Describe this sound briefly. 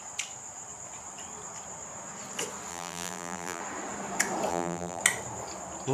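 Steady high chirring of crickets, with scattered light clicks and taps as mango slices are handled in a plastic bowl and eaten.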